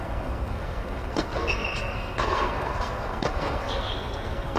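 Tennis ball struck with rackets in a rally, three sharp pops about a second apart starting near one and a half seconds in, with short high squeaks of tennis shoes on the hard court between the shots, over a steady low background hum.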